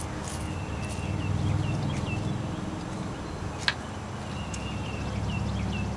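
Outdoor ambience: runs of short, high chirps over a low steady hum, with a few sharp clicks near the start and a louder one about three and a half seconds in.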